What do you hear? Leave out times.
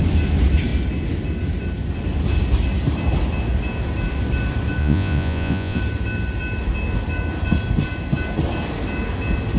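Freight train's tank cars and covered hoppers rolling past close by: a steady low rumble with scattered clacks of wheels on the rail, and a faint steady high whine held over it.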